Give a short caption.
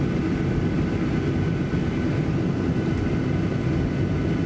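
Inside the cabin of a Boeing 737-800, its CFM56-7B turbofan engines run at low taxi power: a steady hum with a few held tones over the airflow noise of the cabin.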